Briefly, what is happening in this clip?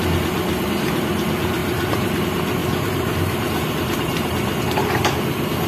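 Coconut-milk adobo sauce boiling in an open pan, a steady bubbling over a low hum, with a few light clicks of a plastic spatula against the pan as it is stirred.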